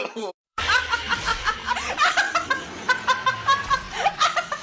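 Brief voice sounds, a short break, then a person laughing in a long run of quick, short chuckles.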